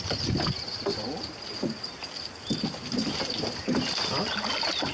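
Water lapping and sloshing against the side of a small wooden boat, with small irregular splashes from a hooked pike being played at the surface close by, over a steady high-pitched whine.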